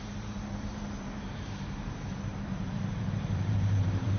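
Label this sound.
torch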